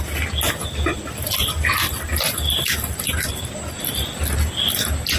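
Close-miked eating by hand: soft, wet chewing and lip-smacking mouth sounds in short, irregular clicks as a mouthful of chicken fried rice goes in.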